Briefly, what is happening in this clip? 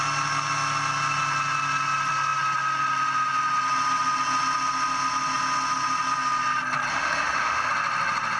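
Motorcycle engine running steadily at road speed, with wind and road noise; its pitch shifts up or down several times.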